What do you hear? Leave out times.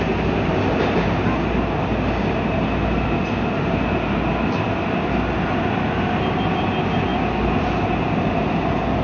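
Breda/Alstom-rehabbed WMATA Metro railcar running through a tunnel, heard inside the car: a steady rumble of wheels on rail and a traction-motor whine that slowly drifts in pitch.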